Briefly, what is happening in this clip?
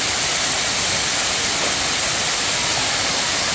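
The Grand Cascade's fountains at Peterhof: water jets falling and splashing in a steady, even rush.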